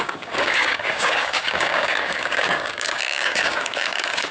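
Stiff plastic figurine tray being pried open by hand against its taped-on lid, giving an irregular run of sharp plastic clicks and crackles.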